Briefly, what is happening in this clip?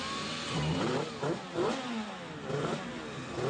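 Several Yamaha two-stroke racing motorcycle engines warming up, revved again and again, their pitches rising and falling and overlapping.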